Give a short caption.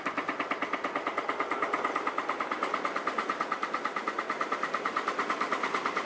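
Rapid, steady hammering of a Hammerhead 8-inch pneumatic pipe-bursting impactor, along with the running engine of a Ditch Witch JT2720 directional drill pulling it through the old sewer line.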